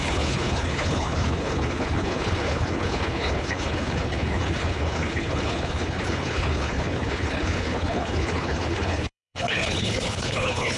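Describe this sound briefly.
Steady outdoor roadside noise, a low rumble with hiss.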